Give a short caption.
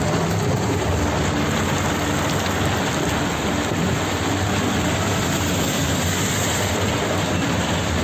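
Heavy rain drumming on a car's roof and windshield, heard from inside the cabin as a dense, steady hiss that does not let up.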